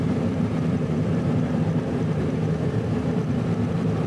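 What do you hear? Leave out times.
A steady low mechanical hum.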